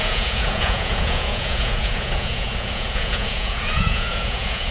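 Kawasaki-built R160 subway train running on the track with a steady rumble and rail noise that slowly fades as it pulls away. A faint rising motor whine comes in about three seconds in.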